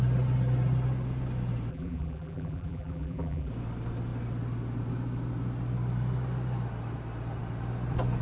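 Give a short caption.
A car driving, heard from inside the cabin: steady road noise with a low engine hum.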